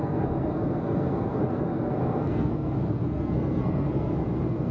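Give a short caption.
Steady cabin drone of a Boeing 737-500 airliner in flight, its CFM56-3 turbofans humming under a constant rush of air.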